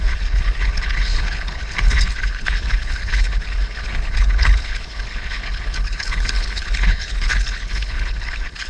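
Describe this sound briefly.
Mountain bike rolling fast down a loose gravel and stone trail: a continuous rattle of tyres and frame over the stones, with frequent sharp knocks from rocks, over a low rumble.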